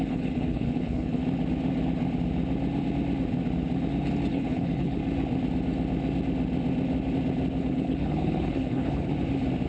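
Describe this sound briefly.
Formula Offroad race buggy's engine heard from inside the cockpit.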